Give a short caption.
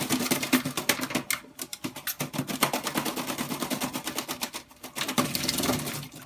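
Black-capped lory bathing in a plastic water dish, fluttering its wings in the water: a rapid run of splashing patters, with a few short breaks.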